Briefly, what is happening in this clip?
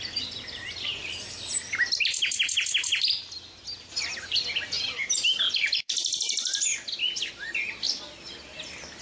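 Several wild birds singing and calling together.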